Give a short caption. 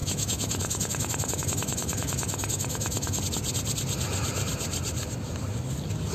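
Palms rubbing briskly together.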